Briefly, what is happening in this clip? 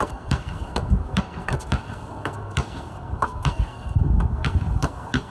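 Basketball bouncing on a concrete driveway, dribbled unevenly.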